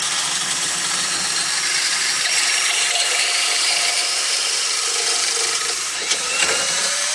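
Cordless drill running at full speed, spinning a wooden dowel through the cutting hole of a dowel-making jig: a steady motor whine over the rough scraping of wood being cut. The jig's blade is tearing chunks out of the wood rather than turning a clean dowel.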